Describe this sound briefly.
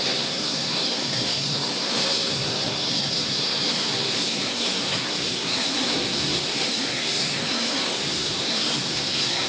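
Concept2 rowing machine's air-resistance flywheel fan whirring as it is rowed, a steady hiss.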